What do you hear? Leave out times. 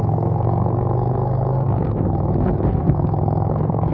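Touring motorcycle engine running under way, pulling through the gears. Its pitch climbs steadily, drops back sharply at each of three upshifts, and climbs again.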